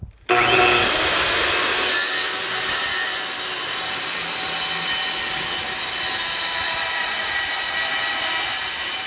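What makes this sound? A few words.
circular saw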